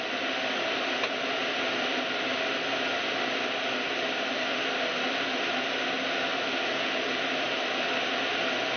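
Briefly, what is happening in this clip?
Steady whirring hum of an operant chamber's ventilation fan running continuously.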